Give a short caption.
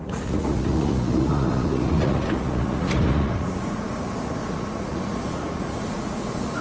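Nagoya Municipal Subway 3000 series chopper-controlled train running, heard from inside the car.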